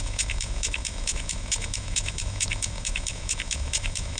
Clockwork Timer 01
Clockwork mechanism ticking type 1. Unedited sound.
bomb, clock, clockwork, escapement, machine, mechanism, tic, tick, ticking, time, timepiece, timer, watch